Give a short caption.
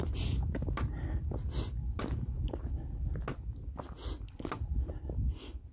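A hiker's footsteps on a dirt and rock trail.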